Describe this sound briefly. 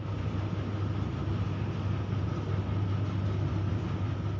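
KTMB SkyPark Link electric train running through a station: a steady rumble of the train and rails with a faint steady high whine.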